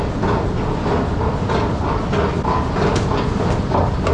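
Steady, loud low rumble of an underground rail station's machinery, with the escalators running and faint irregular clicks over it.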